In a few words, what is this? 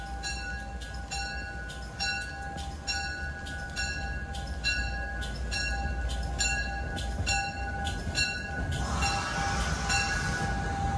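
train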